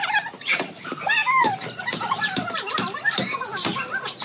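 A dog whining and yipping in short, rising and falling calls, over sharp knocks of a long-handled digging tool chopping into soil and bamboo roots.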